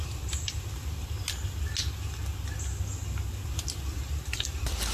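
A few sparse, sharp clicks and ticks, the loudest about two seconds in, over a faint low rumble.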